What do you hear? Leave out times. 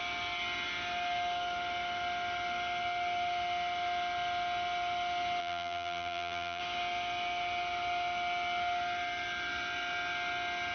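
Water transfer printing line running: a steady machine whine of several constant tones over a low hum, from the line's motors and blowers.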